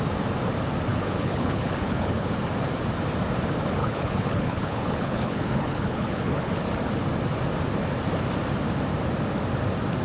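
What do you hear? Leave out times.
Rushing river water: a dam spillway pouring over a weir and fast, shallow rapids churning around waders' legs, an even, unbroken rush.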